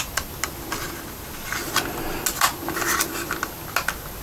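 Button clicks and finger handling on a Sony MZ-R70 MiniDisc Walkman: about a dozen irregular small plastic clicks, one louder than the rest a little past halfway. The player does not start.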